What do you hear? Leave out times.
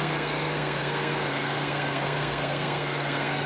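Engine of a homemade all-terrain vehicle running at a steady pitch as it drives over snow, heard from the driver's seat.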